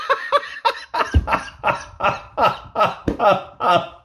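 A man laughing in disbelief, a steady run of short voiced bursts about three a second.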